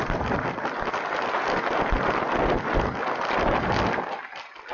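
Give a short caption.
Mountain bike rolling over rough trail: a dense crackle of tyres on dirt and gravel.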